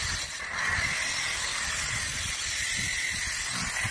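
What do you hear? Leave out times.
Steam cleaner hissing as its cloth-wrapped wand steams and disinfects the fur of a giant plush teddy bear.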